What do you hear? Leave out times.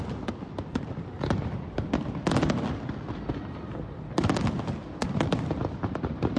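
Aerial fireworks display.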